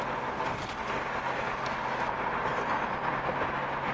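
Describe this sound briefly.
Steady road and engine noise of a moving car heard from inside the cabin.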